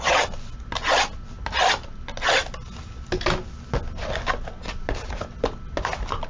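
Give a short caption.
Trading-card packs being torn open and cards handled.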